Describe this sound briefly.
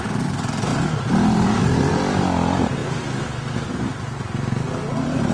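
Off-road dirt bike engines revving hard on a trail climb, the pitch rising and falling with throttle and gear changes.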